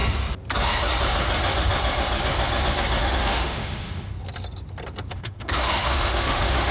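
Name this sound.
car engine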